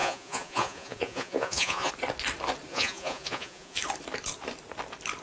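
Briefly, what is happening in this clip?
Biting and chewing a fried green tea injeolmi bread: repeated crackling crunches as the crisp crust breaks, between softer chewing of the chewy, cream-filled inside.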